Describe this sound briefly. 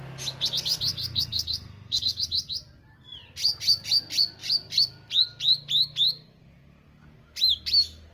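Caged meranti songbird singing continuously.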